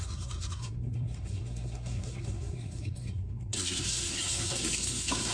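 Teeth being brushed with a toothbrush. About three and a half seconds in, a bathroom faucet starts running as she leans over the sink to rinse.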